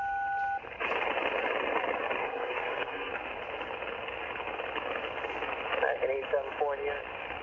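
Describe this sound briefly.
Handheld receiver on the 8918 kHz upper-sideband aeronautical channel.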